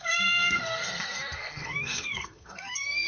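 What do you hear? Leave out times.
Very young kittens mewing.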